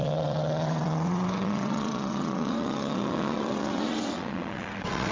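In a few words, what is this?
car engine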